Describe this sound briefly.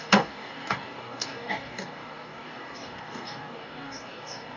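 Small metallic clicks and taps as pen bushings and a pen blank are slid and pushed onto a steel pen-turning mandrel.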